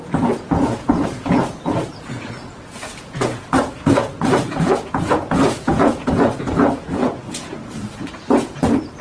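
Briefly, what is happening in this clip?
Goat sounds close by.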